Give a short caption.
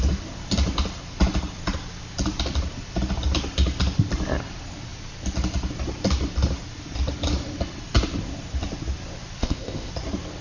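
Typing on a computer keyboard: uneven runs of keystrokes with short pauses between them.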